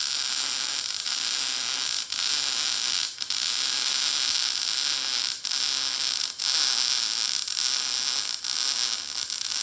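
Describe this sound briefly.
Lincoln Electric Power MIG 211 MIG welding arc on steel left uncleaned: two short starts.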